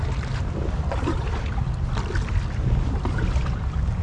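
Paddle strokes from a kayak on calm water: the blades dipping and splashing, with a steady low rumble of wind on the microphone.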